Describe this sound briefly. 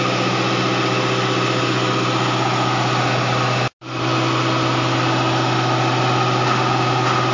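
Motor-driven pepper grinding mill running steadily with a hum, grinding peppercorns into powder.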